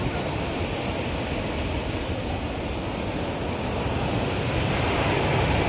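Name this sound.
ocean waves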